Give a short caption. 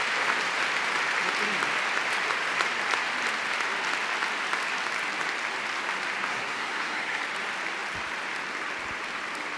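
Large indoor audience applauding, a steady even clapping that slowly dies down.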